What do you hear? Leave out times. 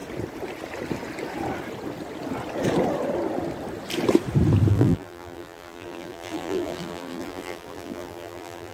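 River water rushing over shallow riffles and lapping along the hull of an inflatable kayak drifting downstream.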